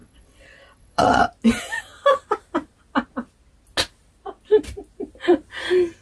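A woman burps loudly after eating, about a second in, followed by short bursts of laughter and a single sharp click near four seconds.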